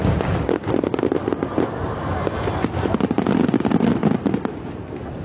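Aerial fireworks going off in a rapid string of sharp bangs and crackles over a continuous rumble, thinning out about four and a half seconds in, with one last sharp report near the end.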